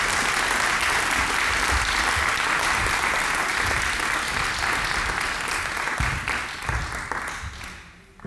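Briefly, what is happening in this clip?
Audience applauding.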